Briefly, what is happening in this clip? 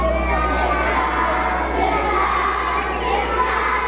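A large group of children shouting and cheering together, many voices at once, over a steady low hum.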